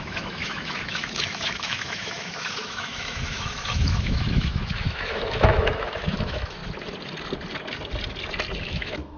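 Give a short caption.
Water from a garden hose running and splashing into a plastic tub of live yabbies as they are rinsed and the muddy water is tipped out.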